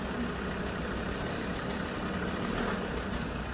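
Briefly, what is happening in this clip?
Road traffic: a vehicle passing along a wet road.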